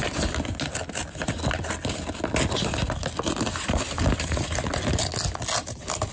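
A folded paper instruction leaflet being torn and handled: irregular crinkling, ripping and small paper snaps, with a few louder crackles near the end.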